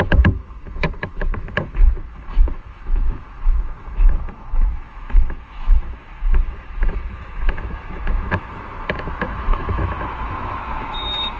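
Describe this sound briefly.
Motorcycle ride recorded on board over an uneven surface.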